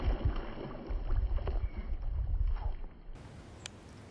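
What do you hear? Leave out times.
A hooked fish thrashing at the water's surface, an uneven run of splashes and slaps as it is fought on the rod.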